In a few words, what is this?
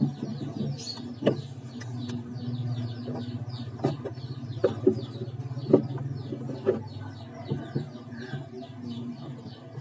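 rooster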